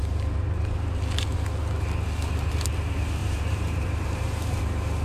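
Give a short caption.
Steady low outdoor rumble.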